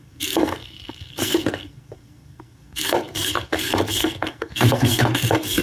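Small hobby servo motor buzzing in two short bursts as it swings the trap's claw arms down, followed by a quick run of rattling clicks from the servo and the cardboard arms.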